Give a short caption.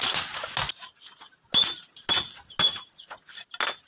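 Hammer blows on a red-hot leaf-spring steel cleaver blade lying on a steel block anvil.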